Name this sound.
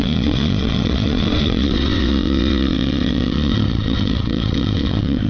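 dirt bike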